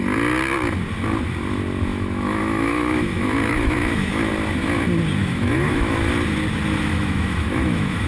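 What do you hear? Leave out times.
Dirt bike engine racing around a motocross track, revving up and down again and again as the rider accelerates, shifts and slows for turns, with wind rushing over the onboard microphone.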